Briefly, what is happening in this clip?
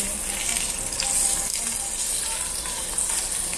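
Thick slab of pork belly sizzling on a charcoal-heated cast-iron grill plate, a steady frying hiss with a few sharp clicks scattered through it.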